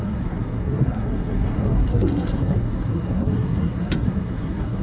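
Wind buffeting the microphone, a steady low rumble, with a few light clicks about two seconds in and once more a little later.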